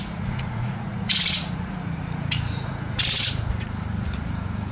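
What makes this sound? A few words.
yuhina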